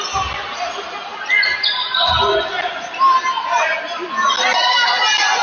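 Basketball bouncing on a hardwood gym floor: two dull bounces about two seconds apart, in a large echoing gym.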